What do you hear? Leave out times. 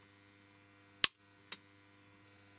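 Xenon flash tube in a Friedman visual field analyser firing.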